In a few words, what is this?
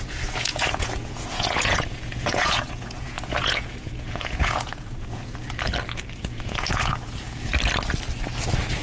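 pouch handling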